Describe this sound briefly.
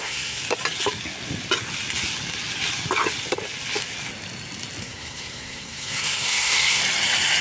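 Food frying in a pan over a wood fire while a metal spoon scrapes and taps against the pan, many quick clicks as it is stirred.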